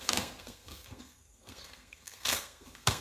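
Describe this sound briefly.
Packing tape being cut and ripped off a cardboard shipping box, with cardboard flaps and plastic wrapping crinkling.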